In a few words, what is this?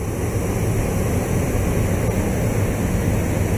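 waterfall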